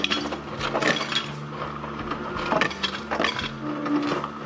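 Ice cubes dropping from a refrigerator door dispenser and clattering into a tumbler, in several uneven bursts of clinks.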